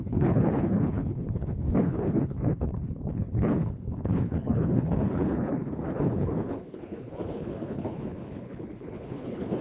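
Strong crosswind buffeting the microphone in gusts. Under it, a faint high whine from a Vaterra Kemora 1/14-scale RC car's electric motor on a 3S LiPo as it speeds down the road, rising in pitch about seven seconds in.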